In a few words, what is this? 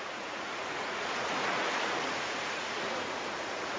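ocean surf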